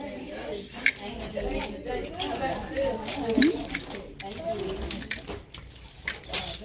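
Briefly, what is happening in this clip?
Clothes hangers sliding and clicking against each other along a clothing rack as garments are pushed aside, a quick irregular series of sharp clicks, with shoppers talking in the background.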